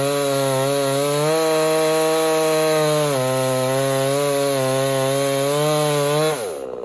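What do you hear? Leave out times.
Chainsaw engine running under steady load in an Alaskan chainsaw mill, ripping a lengthwise slab from a blue-stained pine log.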